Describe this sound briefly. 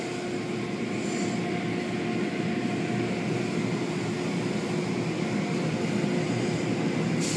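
Automatic tunnel car wash equipment running: a steady mechanical rumble with a low hum.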